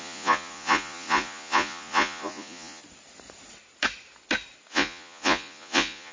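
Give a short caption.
Repeated sharp strikes of a hand tool on wood.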